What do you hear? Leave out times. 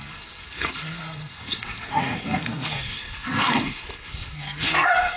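A large pack of dogs milling together, with scattered barks and whines.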